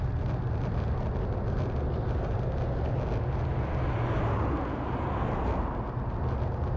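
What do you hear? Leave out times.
Road traffic passing close by: a steady low rumble.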